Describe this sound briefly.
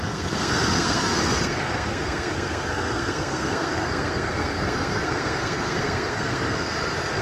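Portable gas camping stove burner hissing steadily under a pot of water.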